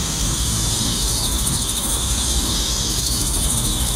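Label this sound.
insects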